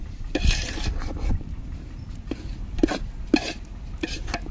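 Perforated metal ladle stirring and scraping semolina around a large metal pot, in irregular swishes with small clinks against the pot. The semolina is being roasted and kept moving so it does not stick and catch at the bottom.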